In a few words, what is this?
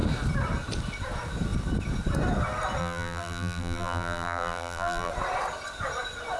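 dog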